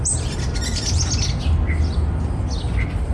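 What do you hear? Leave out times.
Songbirds chirping in many short, high calls, with a steady low rumble underneath.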